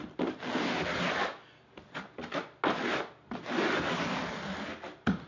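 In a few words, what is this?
trowel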